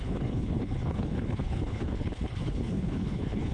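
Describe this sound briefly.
Steady rush of wind on the microphone with tyre and road noise from a road bike riding at about 30 mph, and a faint steady pitched hum underneath.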